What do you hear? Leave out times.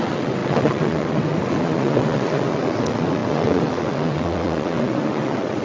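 Steady wash of surf and choppy water with wind buffeting the microphone, and a boat's motor running underneath.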